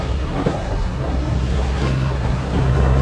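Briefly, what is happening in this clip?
Wind buffeting the microphone over the rushing and splashing of choppy sea water against a windsurf board under sail.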